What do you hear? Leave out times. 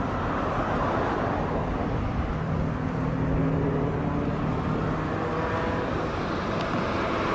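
Distant jet engine noise of a Boeing 737-900ER on final approach and landing, heard over a steady outdoor rumble.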